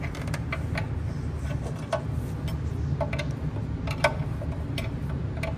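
Irregular light metallic clicks and ticks of a hand wrench on the fitting as a new number one cylinder fuel injection line is screwed on and tightened on a 6.7L Cummins engine, over a low steady hum.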